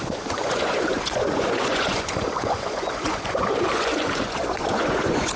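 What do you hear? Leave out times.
Legs in waders pushing through shallow river water, sloshing and splashing with each stride, with a few sharp clicks scattered through.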